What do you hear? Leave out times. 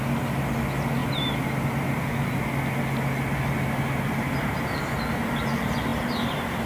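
Steady low mechanical hum over a wash of background noise, with a few faint, short high chirps now and then.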